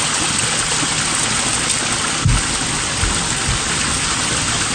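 Thin spring of water trickling and splashing down a mossy rock face, a steady hiss. A few dull low thumps come through it, the loudest about halfway through.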